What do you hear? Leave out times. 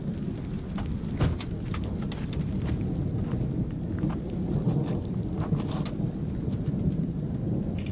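Strong wind buffeting the microphone in a steady low rumble, with a few faint ticks scattered through it.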